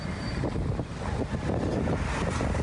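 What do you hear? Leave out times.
Wind rushing over the microphone while riding in an open, moving vehicle, with steady road and traffic noise underneath.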